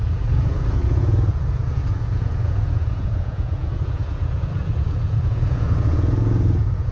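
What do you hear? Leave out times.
Several motorcycle engines running at low speed close by.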